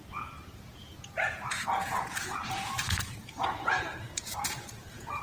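Several faint, short dog barks from a distant dog, spread over the last few seconds.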